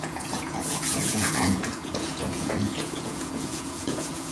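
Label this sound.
dog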